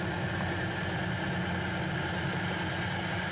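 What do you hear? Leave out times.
FMWorld WD102Pro combine harvester running steadily under load while cutting and threshing standing rice: a continuous, even engine and machinery drone.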